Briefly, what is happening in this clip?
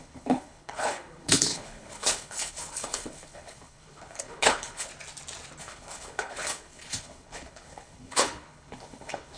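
Hands opening a box of trading-card packs and handling the packs inside: irregular rustling and crinkling of wrappers, with light taps and knocks of cardboard and packs on a table.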